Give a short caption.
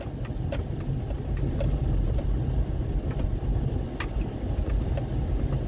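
Car driving over a rough, rutted dirt road, heard from inside the cabin: a steady low rumble with frequent clicks and rattles as it jolts over the ruts.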